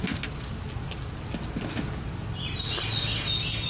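A few sharp knocks near the start as a stainless steel mesh grill basket is tipped and tapped against a metal baking tray to empty out grilled vegetables, followed by a faint high steady tone over a low background hum.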